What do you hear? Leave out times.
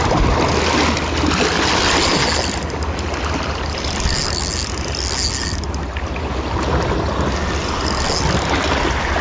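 Seawater lapping and sloshing over a steady low rumble, with a few sharp knocks scattered through.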